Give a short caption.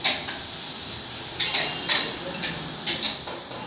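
Light metallic clinks of an open spanner on the bolt and clamp of a core cutting machine's stand, about a dozen irregular strikes that ring briefly.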